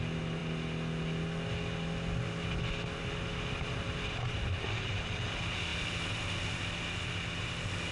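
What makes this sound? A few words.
boat engine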